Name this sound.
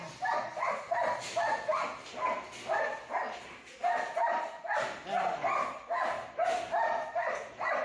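dog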